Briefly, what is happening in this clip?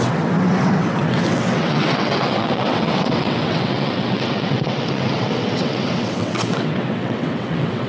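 Steady outdoor city background noise, a mix of distant traffic and wind, with a few faint clicks.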